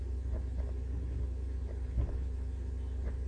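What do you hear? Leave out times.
Steady low hum.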